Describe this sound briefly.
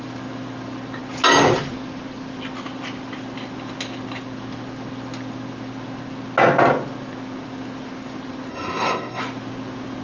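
A utensil clattering and scraping in a skillet and against plates as asparagus is tossed and served: two loud sharp knocks early on.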